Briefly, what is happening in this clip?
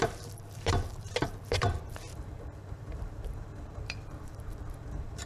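Plastic rice paddle stirring and fluffing cooked rice in a rice cooker's inner pot: a run of soft scrapes and taps against the pot.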